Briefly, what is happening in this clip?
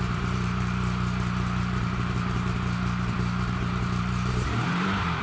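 Wartburg 1.3's four-cylinder four-stroke engine running cold, heard at the tailpipe.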